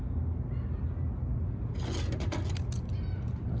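Steady low outdoor background rumble, with a brief flurry of clicks and rustling about two seconds in and again near the end as the maple seedling's bare roots and the scissors are handled.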